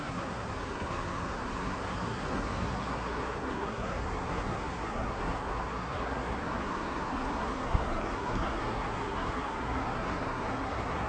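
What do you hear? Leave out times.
Steady running noise of a city tram in motion, a continuous rumble of motors and wheels on the rails, with street traffic around it.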